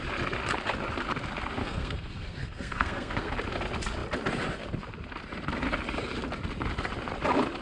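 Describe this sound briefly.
Specialized Enduro mountain bike descending a loamy dirt trail: tyres rolling and skidding over the ground, with a steady rush and constant clattering and knocks from the bike over bumps.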